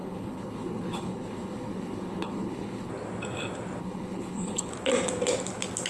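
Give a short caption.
Handling noise close to the microphone.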